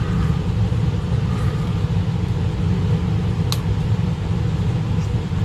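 Steady low background hum, with a single sharp click of hard plastic model parts being pressed together a little under four seconds in.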